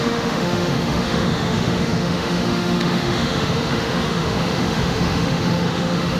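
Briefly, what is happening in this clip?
Motorboat engine running steadily at speed with its wake water rushing.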